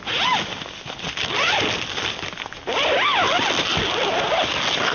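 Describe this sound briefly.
Hot tent door zipper being run open in several pulls with short pauses, a rasping zip with sweeping pitch changes, along with the rustle of the tent's fabric door panel being handled.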